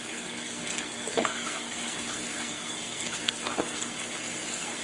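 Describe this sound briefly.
Soft, faint crackles of soaked corrugated cardboard being laid and pressed down by hand in a plastic tub, over a steady hiss.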